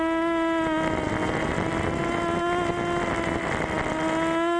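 Quadcopter's electric motors and propellers whining at a steady pitch, heard through the onboard camera. A rushing noise of wind or prop wash comes in about a second in and fades shortly before the end.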